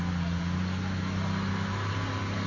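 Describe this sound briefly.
Toyota Land Cruiser 80-series SUV's engine running at low revs as it crawls along a muddy off-road track. The note grows louder and slides down in pitch as the vehicle comes close.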